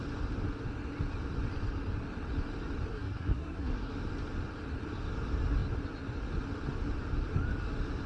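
Steady outdoor rumble of noise, strongest in the low end and surging unevenly, with no clear single source.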